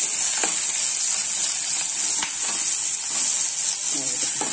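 Sliced onions sizzling in hot oil in a non-stick kadai, with a few light clicks of a steel spoon against the pan. The sizzle drops off near the end.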